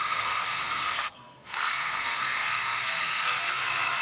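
Steady hiss-like background noise with a few faint steady tones. It cuts out briefly about one and a half seconds in, then resumes.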